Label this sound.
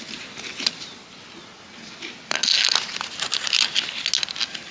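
food handling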